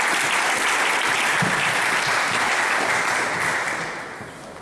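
Audience applauding, dying away over the last second and a half.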